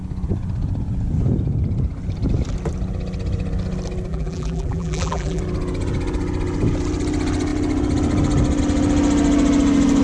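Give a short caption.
A motorboat engine running.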